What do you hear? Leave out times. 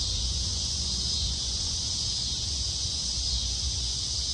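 Loud chorus of summer insects, a steady high-pitched buzzing drone that holds unbroken throughout, over a faint low rumble.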